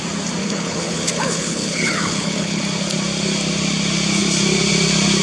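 Steady engine hum of a motor vehicle, growing gradually louder, with a few faint clicks on top.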